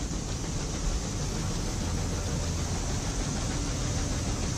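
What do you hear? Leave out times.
Tractor engine running steadily while grain pours from a tipped trailer into an intake hopper, giving a continuous even rush of machine noise.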